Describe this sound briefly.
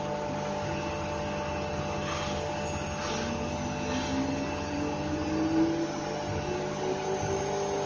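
The twin spindles of a double-head CNC wood router run with a steady high machine whine.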